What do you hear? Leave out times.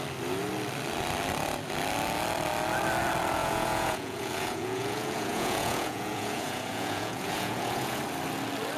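Several demolition derby cars' engines revving hard again and again, their pitch rising and falling, with a few sudden crashes of car bodies hitting, over the noise of a large grandstand crowd.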